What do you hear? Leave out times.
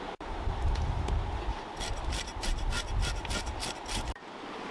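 Steady rush of a flowing river.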